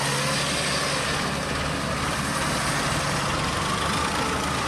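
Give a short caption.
The engine of a straw-gathering machine converted from an old rice harvester, running steadily at work, with a whine that wavers up and down in pitch.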